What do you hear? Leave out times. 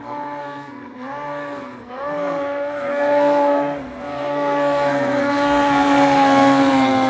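Snowmobile engine running at high revs, starting abruptly.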